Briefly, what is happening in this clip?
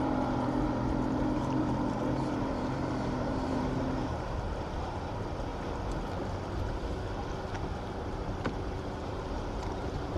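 A boat's outboard motor runs with a steady drone.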